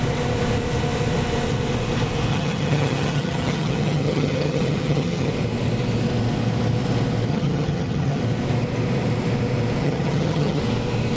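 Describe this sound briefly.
A 425 HP combine running under load while harvesting soybeans, heard from inside its cab. It makes a steady low drone with a steady higher hum over it.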